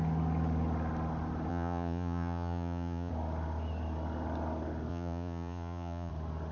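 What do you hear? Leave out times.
Cessna 150 light plane flying overhead, its four-cylinder Continental O-200 engine and propeller running steadily.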